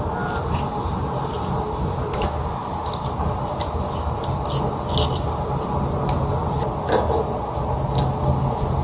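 Water with shredded ginger bubbling in an aluminium pan on a portable gas stove: a steady low burner hum under scattered small pops and drips as a lime is squeezed over the pan with a spoon.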